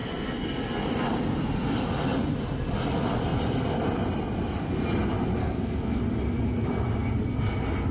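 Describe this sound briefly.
Jet airliner passing low overhead.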